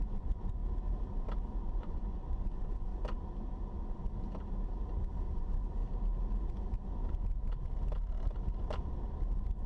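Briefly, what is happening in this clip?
Steady low rumble of a car driving slowly on a dirt road, heard from inside the cabin.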